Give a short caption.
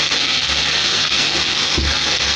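Floured chicken breast, cherry tomatoes and black olives sizzling in olive oil in a non-stick frying pan: a steady crackling hiss. A silicone spatula stirs through the pan.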